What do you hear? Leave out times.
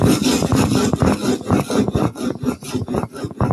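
Steel chisel bevel, clamped in a roller honing guide, scraped rapidly back and forth on coarse 60-grit abrasive sheet on glass.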